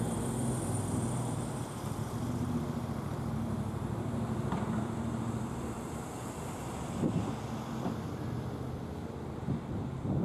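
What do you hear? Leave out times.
Alstom Citadis trams on street track.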